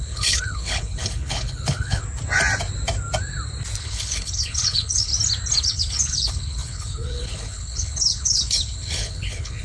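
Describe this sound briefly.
Birds chirping faintly in the background: scattered short high chirps and a few rising-and-falling whistled notes, with a few light clicks.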